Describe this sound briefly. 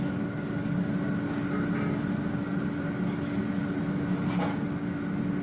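Batter deep-frying in a large iron kadai of hot oil, sizzling, over a loud steady machine hum.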